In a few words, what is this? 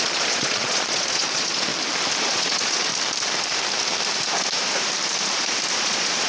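rain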